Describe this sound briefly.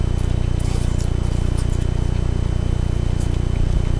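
Chewing a mouthful of spinach salad, with a metal fork giving scattered soft clicks and scrapes in a plastic container, over a steady low hum.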